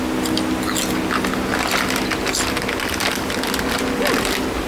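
Potato chips being bitten and chewed: a run of irregular, crisp crunches.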